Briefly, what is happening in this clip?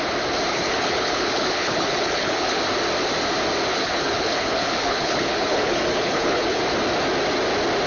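Hybrid rocket engine, the team's DHX-400 'Nimbus', firing on a static test stand: a loud, steady rushing noise with a faint high whistle.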